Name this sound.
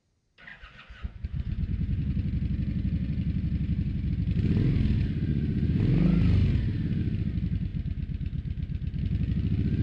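motorcycle engine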